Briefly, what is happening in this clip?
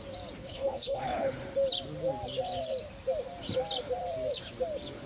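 Several small birds chirping in quick, short, high notes throughout, with a lower-pitched call repeating underneath in short rising-and-falling notes.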